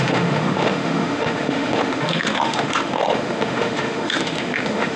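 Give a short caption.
Close-miked eating: crisp crunching bites and chewing of raw shrimp, lime slices and lettuce leaves, with many sharp crunches following one another throughout.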